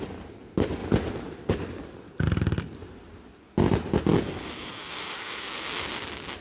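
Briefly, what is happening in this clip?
Fireworks display: a long irregular run of sharp bangs from bursting shells.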